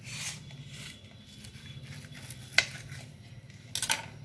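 Kitchen knife cutting through an omelette on a paper plate, scraping and giving a sharp tap against the plate, then set down with a couple of clicks on the stone countertop near the end, over a low steady hum.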